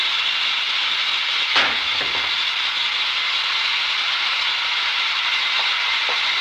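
Steady hiss of an old film soundtrack with one sharp knock about one and a half seconds in.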